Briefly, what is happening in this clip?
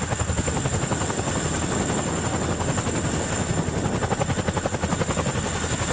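CH-47 Chinook tandem-rotor, twin-turbine helicopter hovering low overhead: a steady, rapid rotor chop with a high whine over it.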